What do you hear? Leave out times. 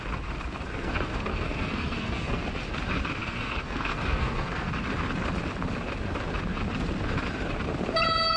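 Bicycle riding down a snowy track: a steady rush of wind and rolling noise.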